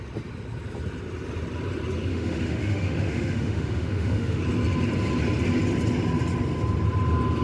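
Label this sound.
electric train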